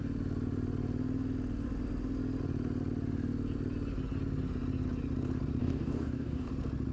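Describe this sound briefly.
Twin-cylinder adventure motorcycle engine running at a steady speed while riding a rough dirt forest road.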